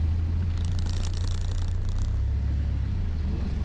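Engine of an off-road 4x4 running steadily as it drives along, heard from inside the cabin, with a rattling clatter for about a second and a half starting about a second in.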